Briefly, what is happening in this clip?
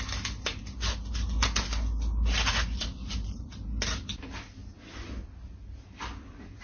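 Scissors snipping a brown paper bag into small scraps, a quick run of short cuts.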